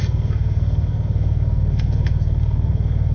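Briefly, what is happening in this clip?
A 2018 Ford F-150 idling, a steady low rumble heard inside the cab. A few faint computer clicks sound over it.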